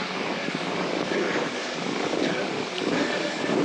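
Steady, low outdoor background noise with a faint murmur of distant voices.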